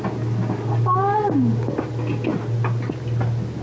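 A cat meowing once about a second in, a single call that drops in pitch at the end.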